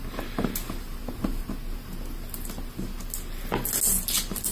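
Fingernails picking at and peeling the small round tape seals off a cardboard box: faint scratches and ticks, then a burst of scratchy rustling about three and a half seconds in.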